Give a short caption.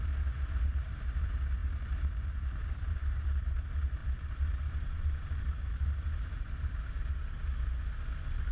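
Harley-Davidson Dyna Super Glide's air-cooled V-twin engine running at a steady pace on the road, heard close from the handlebars with a deep rumble and wind noise mixed in, without gear changes or sharp revs.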